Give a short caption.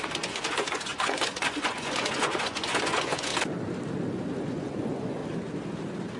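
Storm noise in three parts. First a steady rush of wind and rain.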